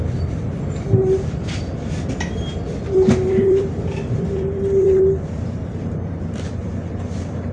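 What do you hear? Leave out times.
Cabin noise of a MAZ 105.465 city bus on the move: steady engine and road rumble with rattles and clicks from the body.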